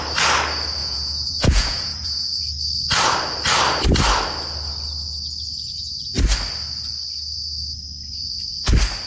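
A CZ 457 MTR bolt-action .22 LR rifle firing four sharp shots about two and a half seconds apart, with fainter sharp knocks in between.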